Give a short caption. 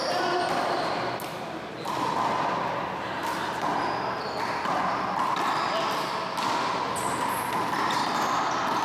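Indoor handball rally: the small rubber ball is struck by hand and smacks against the wall and floor again and again, with sneakers squeaking on the court between hits, all echoing in a large hall.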